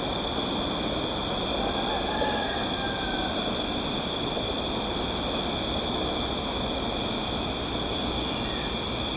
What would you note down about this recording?
Recorded with a Marantz PMD661 and a pair of DPA4060s